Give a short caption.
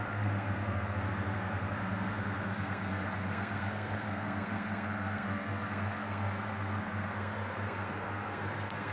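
Heavy diesel engines of Caterpillar wheel loaders running under load while they tow a loaded log truck.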